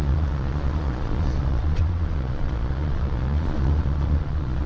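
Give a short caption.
Road noise inside a moving Toyota car's cabin: a steady low rumble from the car on the road, holding even with no change in speed.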